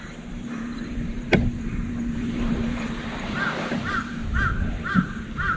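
A bird calling five times in an even series, about two calls a second, starting a little under three and a half seconds in. A single sharp tap comes about one and a half seconds in, before the calls.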